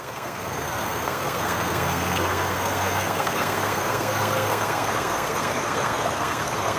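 Small stream of water running over rocks, a steady faint rush that fades in after a moment of silence.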